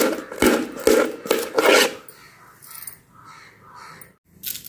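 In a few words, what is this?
knife chopping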